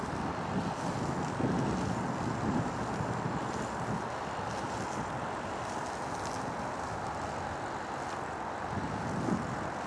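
Steady wind rumble on the camera microphone over a low, even outdoor background noise.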